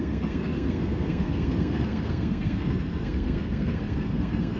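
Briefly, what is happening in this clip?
Freight train cars rolling past at a decent speed: steel wheels on the rails make a steady rumble.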